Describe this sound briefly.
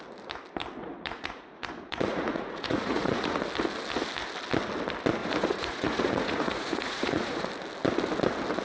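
Fireworks going off one after another.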